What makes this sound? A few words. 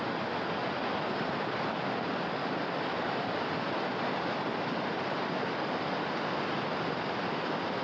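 flood water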